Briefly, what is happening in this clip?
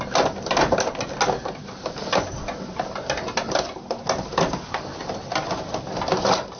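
Rod table hockey game in play: the rods rattling and sliding as they are pushed and twisted, and the puck clacking against the player figures and the boards in quick, irregular clicks.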